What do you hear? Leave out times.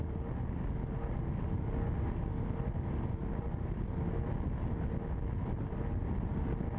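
Finnsport 500RS speedboat running at speed: a steady engine drone over a heavy low rush of wind and water.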